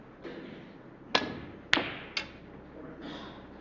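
Snooker balls clacking: three sharp clacks about half a second apart, the last one lighter, as the cue ball is struck and hits the green ball. A soft knock comes just before them.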